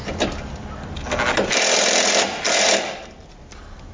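Cordless impact wrench with a 10 mm socket on an extension hammering at a radiator support bolt in two short bursts, the second one cut off quickly: the tool's battery is dying in the cold.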